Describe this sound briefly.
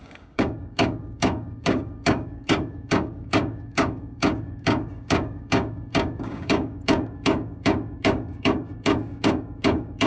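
Repeated hammer blows on a steel drift punch, driving the top center-pin bushing out of a VW bus front axle beam.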